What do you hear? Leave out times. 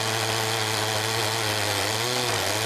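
Chainsaw ripping lengthwise through a log in a Logosol Timberjig chainsaw mill, running steadily under load with a skip-tooth chain.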